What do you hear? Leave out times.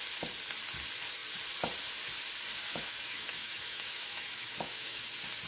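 Minced garlic sizzling in hot oil in a wok, stirred with a wooden spoon. A steady hiss runs throughout, with a few light taps as the spoon knocks against the pan.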